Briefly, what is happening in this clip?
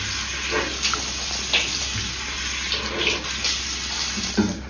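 Tap water running into a bathroom washbasin while a boy rinses his mouth from cupped hands, the mouth-rinsing step of wudu, with a few short splashes.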